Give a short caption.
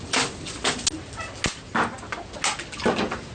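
A small hand-forged knife, made from a disc brake rotor, chopping repeatedly into a sugarcane stalk.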